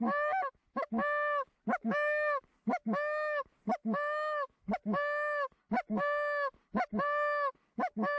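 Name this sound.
goose call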